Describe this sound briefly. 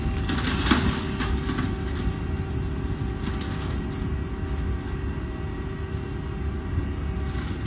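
Hedge cutter's spinning flail head on a tractor reach arm (McConnell 8085tt on a Fendt 716 Vario) flailing through hedge and tree branches. The machinery keeps up a steady whine, broken by sharp cracks and splintering of wood several times as branches are cut.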